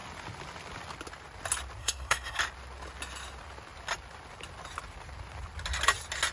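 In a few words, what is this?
rain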